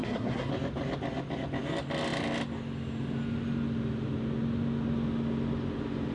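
Tuned VW Golf 7R engine revving hard at the start line with rapid crackling pops, stopping abruptly under three seconds in. A steady low engine idle of the cars waiting at the line follows.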